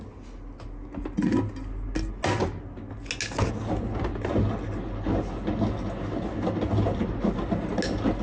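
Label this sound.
water tap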